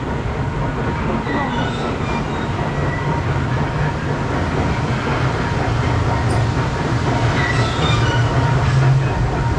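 Intamin river rapids ride: a steady low mechanical rumble mixed with rushing water as the round raft moves along, growing louder toward the end.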